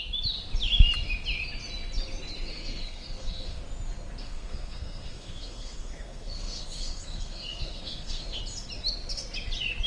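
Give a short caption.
Small birds chirping in quick runs of short high notes over a steady low background rumble.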